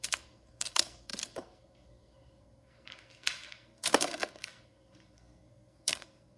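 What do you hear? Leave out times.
Small hard plastic toy animal figures clattering and knocking against each other as a hand rummages through a box of them: irregular clicks and thunks, with some softer rustling between them.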